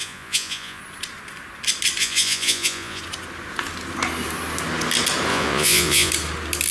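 Small metal parts and a hand tool clicking and rattling as a nut is threaded and tightened on a turn-signal mounting bracket. The clicks come in quick clusters and are busiest and loudest near the end.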